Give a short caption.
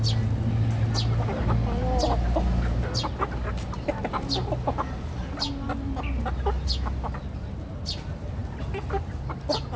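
Chickens and roosters clucking while they feed, over many sharp clicks of beaks pecking at grain on hard dirt.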